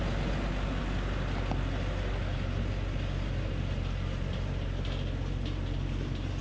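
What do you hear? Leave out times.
Thaco Forland truck's diesel engine working steadily as the truck climbs a rough stony dirt track, with a constant low engine note.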